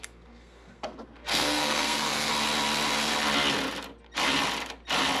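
Cordless electric ratchet with a socket driving a headlight mounting bolt in: one run of about two and a half seconds, then two short bursts to snug the bolt.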